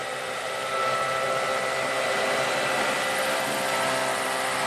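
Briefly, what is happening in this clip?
Large radio-controlled scale OH-6 Little Bird helicopter running on the ground after landing.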